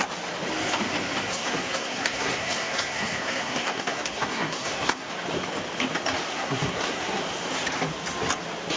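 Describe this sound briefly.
Automatic towel-hemming and sewing machinery running, a steady mechanical clatter with many rapid clicks and knocks.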